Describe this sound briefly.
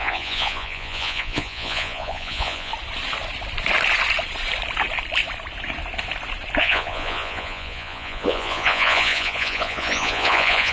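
Thick mud and muddy water sloshing and squelching as a person wades and gropes with their hands through a drained pond bed, with irregular sharp wet slaps and splashes.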